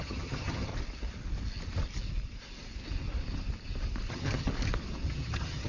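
Mountain bike riding fast down a dirt forest trail: wind rumbling on the microphone, tyres rolling over dirt and dry leaves, and many small clicks and knocks as the bike rattles over bumps.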